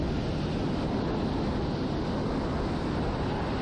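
Steady wind noise on the microphone over the rush of breaking surf.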